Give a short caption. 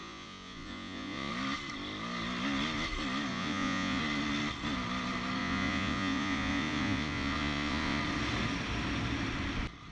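Enduro motorcycle engine revving up and down in quick throttle bursts.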